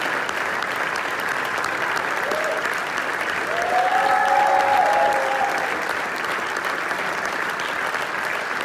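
Theatre audience applauding steadily, a dense wash of many hands clapping. A few voices cheer above it about halfway through, where the applause briefly swells.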